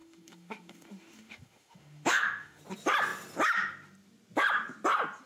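Small white puppy barking repeatedly, six sharp barks in the last four seconds, at a toy under the sofa that it cannot reach.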